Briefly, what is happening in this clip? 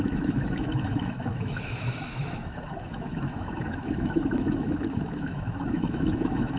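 Scuba regulator breathing heard underwater.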